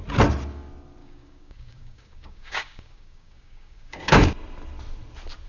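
Two heavy impacts about four seconds apart, over a low rumble; the first is followed by a ringing tone that fades over about a second.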